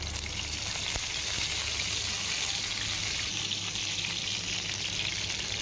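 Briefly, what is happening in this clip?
Oil poured into a frying pan.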